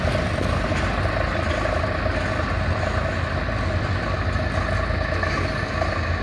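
Tractor's diesel engine running steadily as it pulls a seed drill, a constant hum without changes in pitch.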